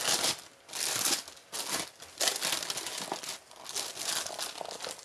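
Tissue paper crinkling and rustling as it is handled and unfolded, in irregular bursts with brief pauses.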